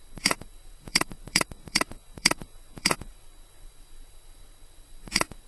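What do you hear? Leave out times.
Computer mouse clicking.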